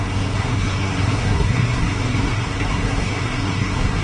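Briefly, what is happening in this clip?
Motorboat engine running steadily at speed, with water spray rushing along the aluminium hull.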